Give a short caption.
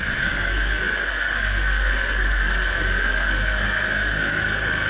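Water rushing steadily through the open paddles of a canal lock's upper gates as the lock chamber fills.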